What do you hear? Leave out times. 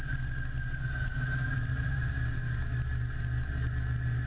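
Motorcycle ridden along with its engine running, the engine note rising and falling slightly with the throttle, under a heavy steady rumble of wind on the microphone.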